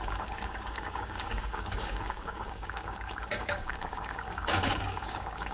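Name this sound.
boiling soup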